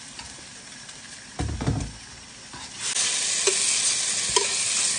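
A dull thump about one and a half seconds in. Then, from about two and a half seconds in, food sizzles steadily in a hot wok, with a few light clinks of a metal spatula against the wok.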